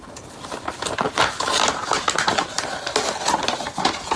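Paper envelope and the sheets inside it being handled, opened and pulled out: irregular rustling and crinkling of paper, picking up about half a second in.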